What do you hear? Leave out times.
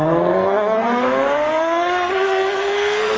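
Car engine revving. Its pitch sinks.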